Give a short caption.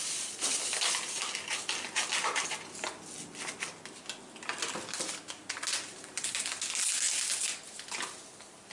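Paper powder sachets crinkling and rustling as they are handled, torn open and shaken out into a china mug.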